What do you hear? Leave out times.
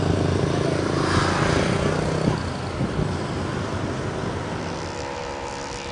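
Road traffic: a vehicle engine running close by.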